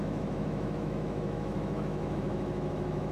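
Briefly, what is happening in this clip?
Airport shuttle bus's diesel engine running steadily, a constant low drone heard from inside the passenger cabin.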